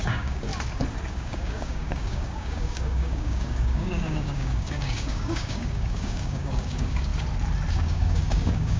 atmosphere at the Fluxus Bridge